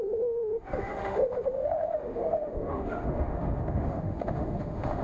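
Mercedes-Benz GL 350 SUV driving over a snowy field, its engine note wavering up and down. From about half a second in, wind buffets the microphone with a low rumble.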